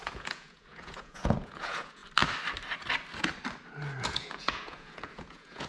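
Stiff clear plastic retail packaging being cut and pulled open by hand: irregular crackling and clicking of the plastic, with a couple of sharper knocks against the bench.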